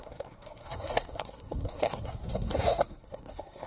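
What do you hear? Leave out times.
A person's footsteps on a dirt and gravel path, scuffing and knocking unevenly as they walk.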